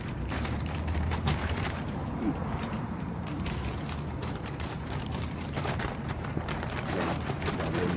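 Paper food wrappers crinkling and rustling in dense, irregular crackles as they are crumpled and stuffed into a paper takeout bag.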